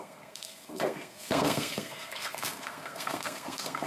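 Wire whisk stirring thick soap batter in a plastic jug, with small clinks and scrapes. A sharp knock comes about one and a half seconds in, the loudest sound, with a smaller one just before it.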